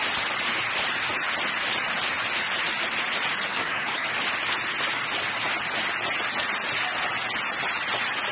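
A large audience applauding steadily, a dense, continuous clatter of many hands clapping at once.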